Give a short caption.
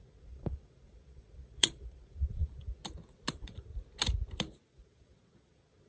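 A hunting rifle being handled, ready for a shot.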